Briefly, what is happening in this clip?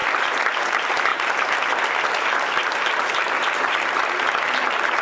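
Audience applauding: dense, steady clapping from a theatre crowd.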